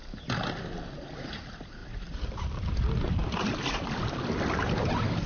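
Inflatable rowing boat pushing through thin new river ice: the ice crunches and scrapes against the hull as the oars work it. There are a few sharper cracks about half a second in and around four seconds in, and wind rumbles on the microphone.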